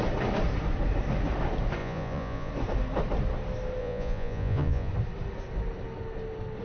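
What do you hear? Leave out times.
JR Kyushu 813 series electric train heard from inside the car as it slows for a station: the traction motor whine falls steadily in pitch under braking, over the running rumble, with wheels clicking over rail joints.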